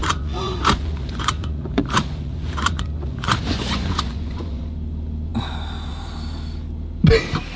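Seatbelt buckle being fumbled at in a car cabin: a string of light clicks, roughly two every second, over the steady low hum of the running car. A faint high tone follows, then one sharp thump near the end.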